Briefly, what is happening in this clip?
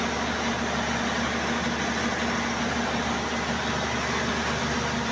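Perkins 2306 six-cylinder turbodiesel generator engine running steadily at constant speed: a loud, even drone with a strong steady hum and no change in pitch.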